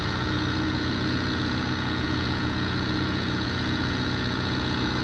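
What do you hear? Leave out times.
Diesel engine of a 1979 Allis-Chalmers 715B backhoe running steadily under load while the machine drives forward, pushing snow with its front loader bucket.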